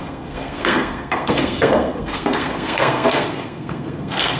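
Packaging and bagged parts of a robot kit being handled on a table: a cardboard box and white tray are opened and small plastic bags of parts set down, giving a series of irregular knocks and clatters with rustling between them.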